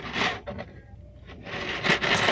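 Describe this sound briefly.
Coins rattling and clinking as they are shaken out of a plastic piggy bank and drop onto a pile of coins, in bursts with short pauses between.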